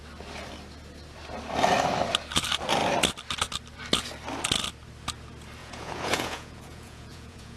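Steel lift cable being pulled and worked through the metal frame of a four-post car lift: scraping and rattling about two seconds in, with several sharp metallic clicks, then a shorter scrape near the end.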